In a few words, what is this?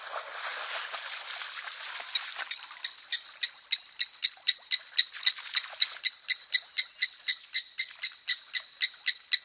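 animal call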